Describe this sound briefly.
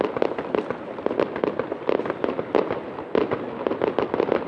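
Fireworks display: a rapid, continuous barrage of bangs and crackles from shells bursting overhead, starting suddenly.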